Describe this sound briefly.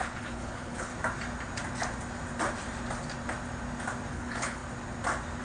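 Skateboard on carpet: about half a dozen short knocks and clacks of the board and feet at uneven intervals.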